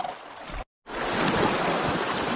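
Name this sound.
stream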